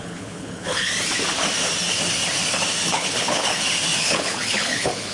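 Two electric R/C monster trucks launching from the start line and racing on a dirt track: motor and gear whine with tyre noise starts suddenly about a second in and drops off about five seconds in.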